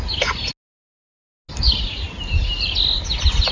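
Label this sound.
birds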